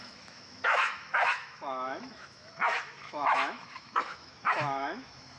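A dog barking: a string of short barks spread through the few seconds, with brief pauses between them.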